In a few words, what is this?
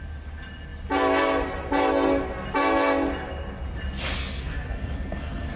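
train horn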